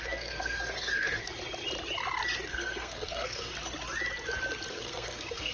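Small stone garden fountain with water trickling and pouring steadily into its basin, with a few short bird chirps over it.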